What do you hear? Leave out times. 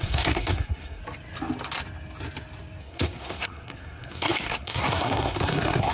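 Handling noises: small metal tool clicks and knocks, and scraping and tearing as a sealant-coated black cord is pulled free of its opening.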